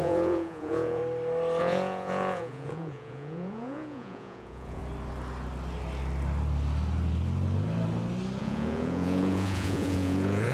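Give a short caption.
Ferrari 488 GTB's twin-turbo V8 through an Akrapovic exhaust, revving up and falling back again and again while the car drifts.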